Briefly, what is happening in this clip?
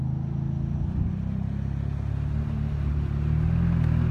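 Quad ATV engine running under load as it drives through shallow water, the engine note rising and falling with the throttle.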